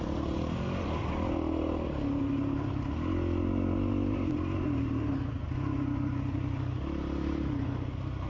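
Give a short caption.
2006 Honda CRF450X's single-cylinder four-stroke engine running hard on a dirt trail, its pitch rising and falling with the throttle.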